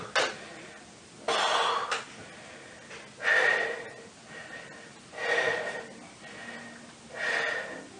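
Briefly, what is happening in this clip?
A man breathing hard while holding a side plank.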